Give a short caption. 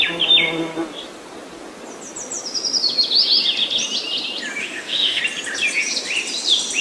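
Birds chirping and singing: many short, quick calls that rise and fall in pitch, clustered in busy runs with short lulls between them.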